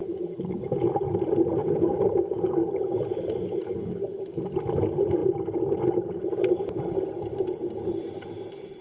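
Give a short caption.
Muffled underwater sound picked up by a camera in its housing.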